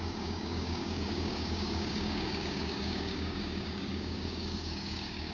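Racing karts' engines running at speed as the pack goes past, a steady buzz that grows a little louder in the middle and eases off toward the end.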